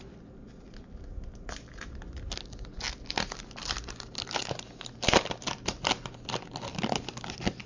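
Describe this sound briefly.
Foil trading-card pack crinkling and being torn open by hand.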